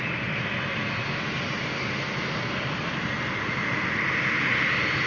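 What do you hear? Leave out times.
Lockheed L-1011 TriStar's Rolls-Royce RB211 turbofans running on the ground, loud and steady: a high whine over a broad rush.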